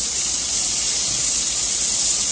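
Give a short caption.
Salmon and meat sizzling steadily on a hot tabletop grill plate, a continuous high hiss.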